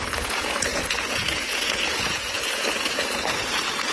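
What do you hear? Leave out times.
Mountain bike tyres rolling over a gravel path: a steady crunching hiss with scattered small clicks of grit and stones.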